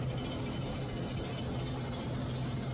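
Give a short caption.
Boeing Vertol 107 tandem-rotor helicopter taxiing on the ground, its twin turboshaft engines and both rotors running with a steady low hum and a fast, even blade chop.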